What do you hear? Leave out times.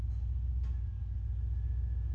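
Holden ute's LS1 V8 exhaust idling steadily.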